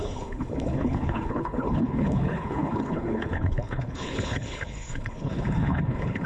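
Scuba regulator heard underwater: exhaust bubbles gurgling and rumbling, with three hissing breaths, one near the start, one about four seconds in and one near the end.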